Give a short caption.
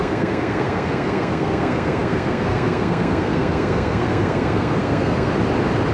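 Ocean surf breaking along a beach: a steady, unbroken wash of waves.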